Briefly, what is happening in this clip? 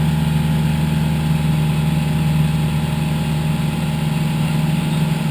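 Pipistrel Sinus motorglider's engine and propeller running at a steady drone in flight, heard from inside the cockpit.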